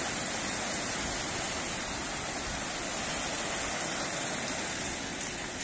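Surf: small waves breaking and washing up the beach, a steady rushing noise.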